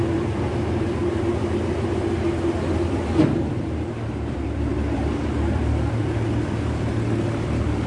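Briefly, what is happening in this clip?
A river ferry's engine runs at a steady drone.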